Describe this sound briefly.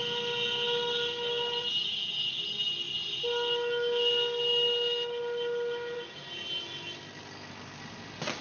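A car horn held in long, steady blasts.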